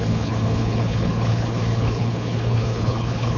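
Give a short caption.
Cessna 172's piston engine and propeller droning steadily in the cockpit during a landing approach, a constant low hum with hiss over it.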